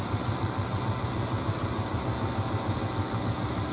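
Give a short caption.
A steady low mechanical hum with no other events.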